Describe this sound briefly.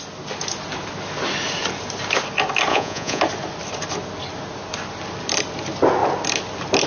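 Socket ratchet and metal tools clicking and tapping while the nuts on a car battery's fittings are undone.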